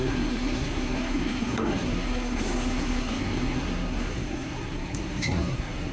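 Steady low mechanical hum, with a faint steady tone for the first few seconds. A few short knocks come near the end.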